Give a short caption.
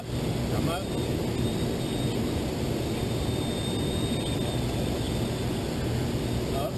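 Loud, steady rush of airflow around a glider's canopy in flight, with a low steady drone underneath.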